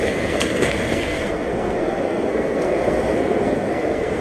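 Steady rushing of fast-flowing river water along a rocky shoreline. There is a brief, faint splash near the start as a released smallmouth bass drops back into the water.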